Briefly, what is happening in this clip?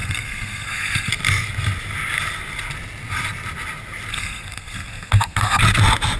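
Wind rushing over a skydiver's helmet-camera microphone under canopy.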